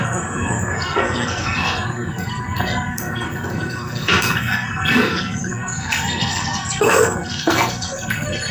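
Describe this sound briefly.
Metal spoon and fork clinking on a ceramic plate during eating.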